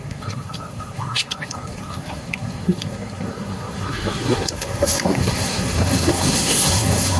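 Low engine rumble of a passing vehicle that grows louder near the end, with a quick run of high chirps about half a second in. Over it come scattered sharp clicks and scraping from hand tools and fingers working a ficus bonsai's root ball loose from its pot, busier in the second half.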